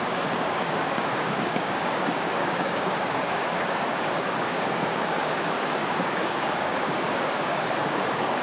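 Steady rush of flowing river water, fading out near the end.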